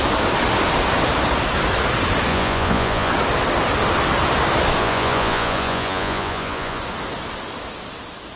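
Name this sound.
running water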